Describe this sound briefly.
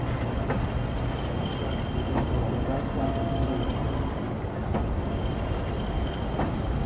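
HAA coal hopper wagons of a merry-go-round train rolling slowly past, a steady rumble with scattered clicks and knocks from the wheels and running gear. Faint squealing tones come and go.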